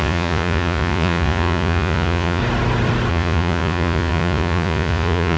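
Steady low machine hum with a hiss over it, unchanging throughout.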